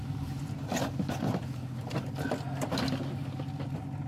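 Gear being rummaged and knocked about in an aluminum boat's floor storage hatch: a cluster of sharp knocks about a second in, then two more a second or so apart, over a steady low hum.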